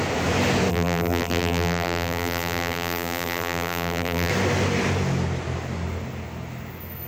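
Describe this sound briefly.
JR West 87 series Twilight Express Mizukaze, a diesel-electric hybrid train, passing through a station without stopping.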